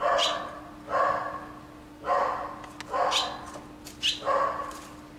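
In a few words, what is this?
animal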